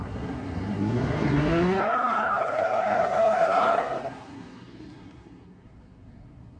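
BMW X3 35i's turbocharged 3.0-litre inline-six rising in pitch as the SUV accelerates toward and past, its tyres squealing loudly for about two seconds as it goes by. The sound then fades as it drives away.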